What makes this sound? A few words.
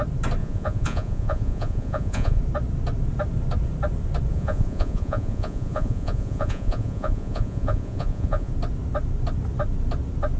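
turn signal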